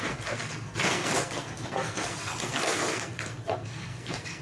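Irregular rustling and crinkling of plastic grocery packets being handled and pulled out of a shopping bag, with a few small knocks.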